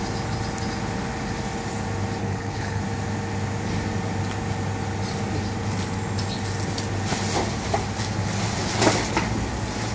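Steady low mechanical hum, with rustling and knocking of woven plastic sacks being dragged off a lorry's wooden cargo bed in the last few seconds, loudest about nine seconds in.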